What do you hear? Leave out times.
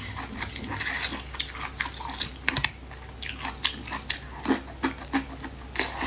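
Close-up eating of boiled bamboo shoots: crisp bites and wet chewing of the fibrous shoot, with the layered sheaths being pulled apart by hand, making irregular short crunches and crackles over a low steady hum.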